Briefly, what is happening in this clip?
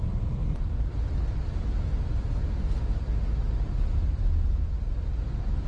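Low rumble of a coach's engine and tyres heard inside the passenger cabin while the bus drives.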